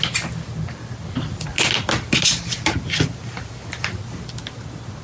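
Small scissors snipping a small decorative swirl piece: several short, sharp snips, most of them between about two and three seconds in.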